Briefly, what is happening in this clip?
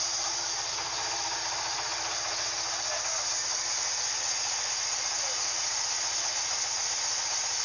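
Large sawmill band saw running and ripping lengthwise through a thick wooden slab. A loud, steady sawing noise with a strong high hiss.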